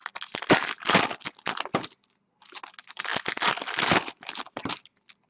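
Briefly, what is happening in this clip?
Foil trading-card pack wrappers being torn open and crinkled, one pack after another.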